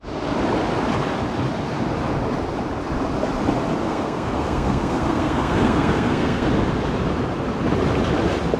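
Sea surf washing onto the beach, mixed with wind buffeting the microphone: a steady rush of noise that starts after a split-second of silence at the very beginning.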